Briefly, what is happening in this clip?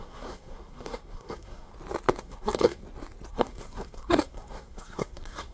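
A person biting into and chewing a block of powdery, frosty ice: repeated crisp crunches, a few louder bites standing out, with crackly chewing between them.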